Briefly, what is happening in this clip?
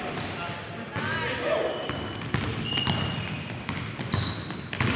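Basketball game sounds in a large gym: the ball bouncing on the hardwood floor, sneakers squeaking in short high chirps, and players calling out indistinctly, all with the hall's echo.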